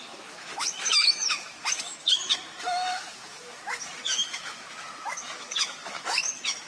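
Young pig-tailed macaque squealing: short, high-pitched cries that bend up and down in pitch, about two a second.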